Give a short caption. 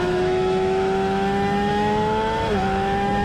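2008 Honda CBR600RR's inline-four engine at hard throttle, with wind noise. The revs climb and drop back with each quick upshift.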